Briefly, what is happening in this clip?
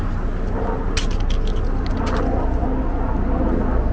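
Outdoor city ambience: a steady low rumble of passing traffic.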